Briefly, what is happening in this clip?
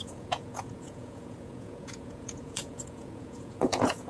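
Plastic LEGO bricks and plates clicking and snapping together as they are pressed on by hand. Scattered sharp clicks.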